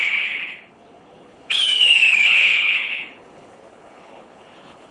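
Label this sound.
bird of prey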